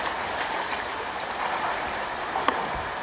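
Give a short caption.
Sea water washing and sloshing around a canoe: a steady rushing of surf and swell, with scattered small sharp clicks and splashes.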